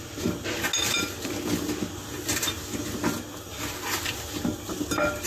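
Raw potato slices being tossed by hand with spices in a ceramic bowl: faint rustling with a few scattered clicks of slices knocking against the bowl.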